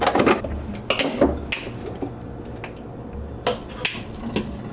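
Kitchen clatter: mugs, lids and utensils clinking and knocking on a countertop while a hot drink is made, as a handful of separate clicks and knocks.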